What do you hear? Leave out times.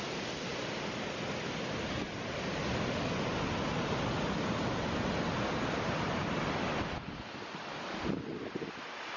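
Rough surf breaking on a beach, with wind buffeting the microphone.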